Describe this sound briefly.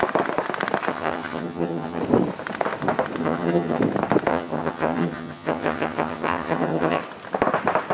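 Paintball markers firing.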